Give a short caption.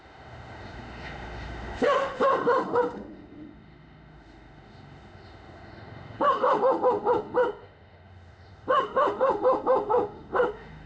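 A dog barking repeatedly.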